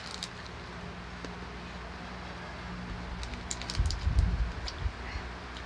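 Crunchy BBQ peanuts being chewed close to the microphone, the irregular crunches gathering from about three and a half seconds in, with light crinkling of a small plastic snack packet in the fingers, over a low steady hum.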